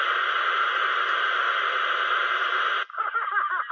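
CB radio speaker hissing loud, steady static that starts and cuts off abruptly after about three seconds. A voice then comes through the radio near the end.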